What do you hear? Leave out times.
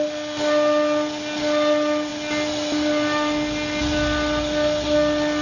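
CNC router spindle running with a steady whine while its bit carves a relief pattern into a wooden panel.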